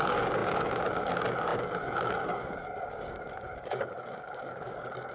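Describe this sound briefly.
Mountain bike ridden over a dirt singletrack, heard through the rider's camera.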